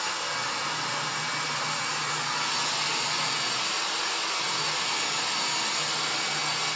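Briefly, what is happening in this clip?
Small handheld hair dryer running steadily, a constant rush of blown air with a faint low motor hum.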